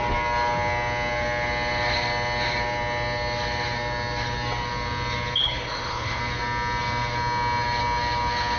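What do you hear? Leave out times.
Electric hair clippers running with a steady buzz while cutting a design into short hair.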